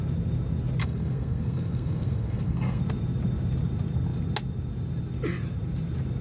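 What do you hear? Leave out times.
Steady low hum of an airliner's cabin, heard from inside, with a few light clicks and knocks scattered through it.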